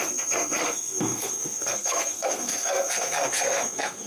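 Felt-tip marker scratching across paper in a run of short, quick strokes as letters are written by hand.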